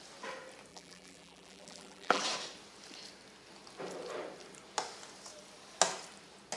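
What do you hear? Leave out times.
Metal spoon stirring a wet minced-pork mixture in a stainless steel bowl: soft squelching and scraping with sharp clinks of the spoon against the bowl's side.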